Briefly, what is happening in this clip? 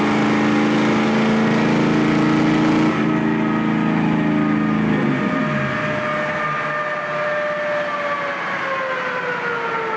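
Ford 7.3L IDI naturally aspirated V8 diesel held at steady high revs under full load on a chassis dyno.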